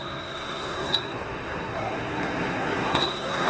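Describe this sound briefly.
Milling machine drilling into a cast aluminum bracket: a steady running and cutting noise with a high-pitched squeal that comes and goes several times, and a few sharp clicks.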